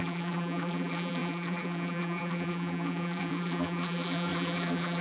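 A fire engine running steadily while a fire hose sprays water, the spray hiss rising in two short spells, about a second in and again about four seconds in.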